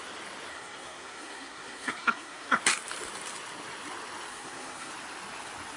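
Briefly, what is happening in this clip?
A duck quacking in quick runs of short calls, several bouts with pauses between, over the steady rush of a creek.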